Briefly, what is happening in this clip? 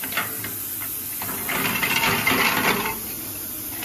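Cleated-belt bottle elevator running, lifting plastic flat bottles out of a stainless-steel hopper: a steady mechanical hiss with the bottles clicking and clattering against each other and the steel.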